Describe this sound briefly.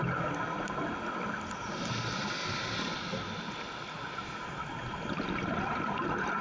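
Scuba diver's regulator breathing underwater, heard through the camera housing.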